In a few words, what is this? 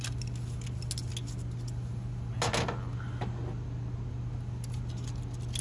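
mechanical hum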